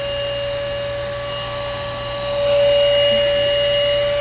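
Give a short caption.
Oraimo cordless handheld vacuum running steadily, its motor giving a high, even whine.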